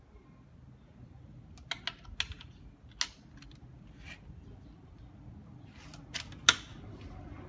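Sharp metallic clicks and clacks, about seven in all, from loading a Sumatra .25 PCP air rifle: the rotary pellet magazine being handled and seated in the receiver and the action worked. The loudest clack comes near the end.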